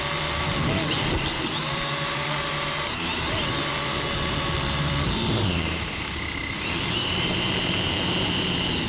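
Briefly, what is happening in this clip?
WLtoys toy quadcopter's motors and propellers buzzing loudly, picked up close by its onboard camera, with whining tones that shift in pitch as the throttle changes.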